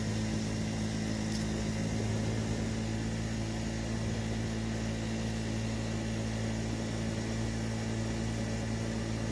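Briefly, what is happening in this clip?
Honda Tact 50cc scooter engine running steadily under throttle on a climb.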